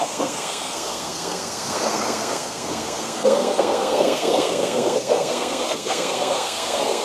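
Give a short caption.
Pressure-washer lance spraying a mini excavator: a steady hiss of water spray and spatter.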